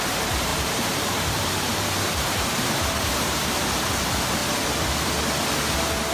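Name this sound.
stream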